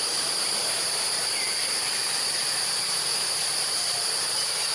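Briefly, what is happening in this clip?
Steady high-pitched drone of forest insects.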